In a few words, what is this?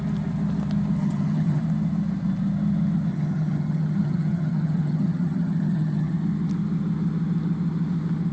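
car engine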